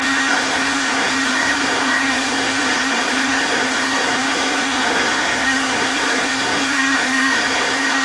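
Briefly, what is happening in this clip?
Steady electric machine hum with a constant high whine, from a homemade CNC milling machine with its Z-axis drive running during motor tuning.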